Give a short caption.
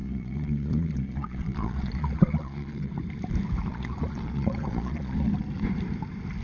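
Water sloshing and gurgling around a submerged camera: a muffled, low churning rumble with irregular knocks.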